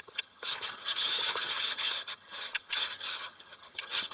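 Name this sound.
handling noise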